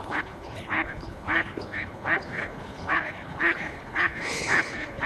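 Ducks quacking on the lake in a steady run of short quacks, about two a second.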